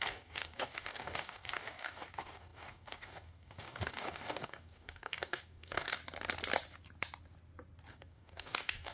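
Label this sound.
cat chewing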